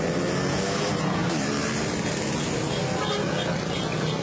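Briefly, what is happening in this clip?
Vehicle engines running amid the voices of a large crowd, loud and steady.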